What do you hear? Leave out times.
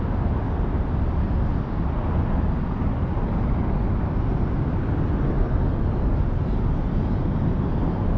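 Steady outdoor city noise of traffic, with a heavy low rumble.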